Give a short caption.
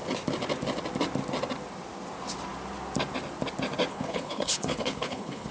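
Someone working at a desk.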